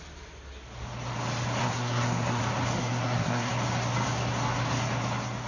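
A motor running steadily: a low hum with a rushing noise over it. It comes up about half a second in and stays level until near the end.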